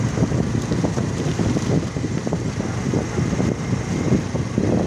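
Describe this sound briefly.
Motor scooter engine running steadily while riding, with wind buffeting the microphone in irregular gusts.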